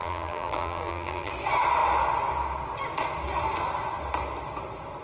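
Badminton rackets striking a shuttlecock in a rally: a string of sharp, light hits roughly every half second to a second. A steady murmur of the arena crowd runs underneath.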